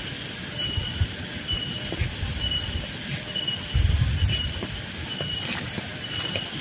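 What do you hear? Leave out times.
Steady insect chorus.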